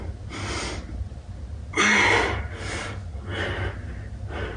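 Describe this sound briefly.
A man breathing hard from the effort of bicep training.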